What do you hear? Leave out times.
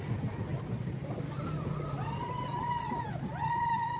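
Street procession noise: a steady low rumble of traffic and crowd.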